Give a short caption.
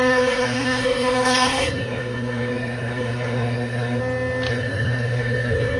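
JET thickness planer running with a steady hum, planing a wooden floorboard down to 7/16 inch.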